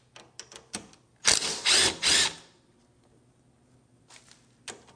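A cordless ratchet runs in several short trigger bursts, loudest about one and a half seconds in, backing out the 12 mm bottom bolt of a Honda Navi's rear shock. A few light metal clicks follow near the end as the bolt is worked out by hand.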